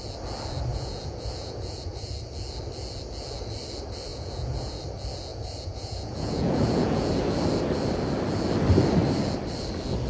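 A chorus of insects chirping in a steady, evenly pulsing high-pitched band. About six seconds in, a soft rushing noise joins in and grows louder.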